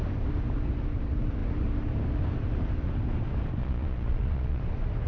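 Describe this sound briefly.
Aprilia RX enduro motorbike engine running at road speed, heavily buffeted by wind on the microphone.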